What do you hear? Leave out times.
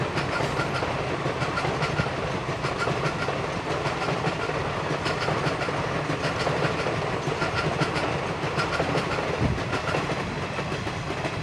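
Express train of passenger coaches behind a WAP-7 electric locomotive running past at speed, its wheels clattering over rail joints in a steady repeating rhythm.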